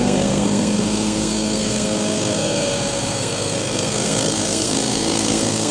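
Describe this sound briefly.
Miniature live-steam traction engine running under steam as it drives along, a steady fast mechanical whirr from its little engine and gearing that wavers slightly in pitch.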